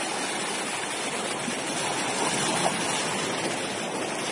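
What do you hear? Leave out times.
Sea surf washing onto a beach.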